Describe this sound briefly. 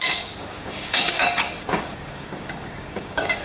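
Metal EGT sensor being threaded by hand into the bung on a turbo dump pipe: irregular small metallic clicks and scrapes of the fitting and tool-free handling among engine-bay parts.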